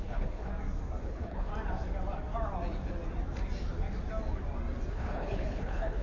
Indianapolis Airport - Indianapolis Departure Lounge
Delayed at Indianapolis Airport.